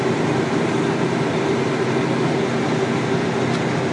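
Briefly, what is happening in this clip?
Truck driving, heard from inside the cab.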